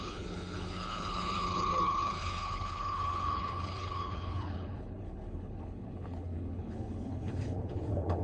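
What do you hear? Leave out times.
MaxxAir roof vent fan running with a steady low hum.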